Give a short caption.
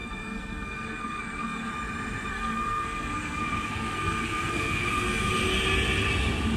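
Newag Impuls electric multiple unit pulling out of the station, its traction equipment whining steadily while a lower tone rises as it gathers speed.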